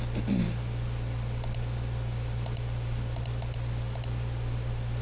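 Computer mouse button clicking, mostly in quick press-and-release pairs, about six pairs at uneven intervals, over a steady low hum. A brief low sound comes about half a second in.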